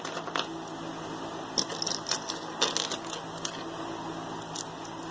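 Small metal earrings clinking and tapping as they are handled and sorted from a pile: scattered light clicks, a few close together about two to three seconds in.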